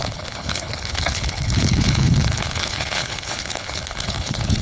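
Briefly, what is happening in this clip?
Dry grass and weeds burning in an open fire.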